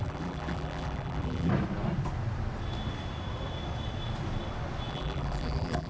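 Steady low rumble of background noise, with two knocks of a butcher's cleaver on a chopping block, one about one and a half seconds in and a sharper one near the end.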